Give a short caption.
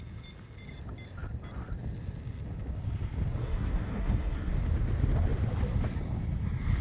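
Airflow buffeting the microphone of a camera on a paraglider in flight.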